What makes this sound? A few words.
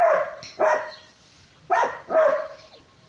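dog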